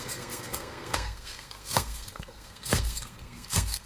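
Kitchen knife cutting pork belly into small pieces on a cutting board, the blade knocking on the board four times about a second apart.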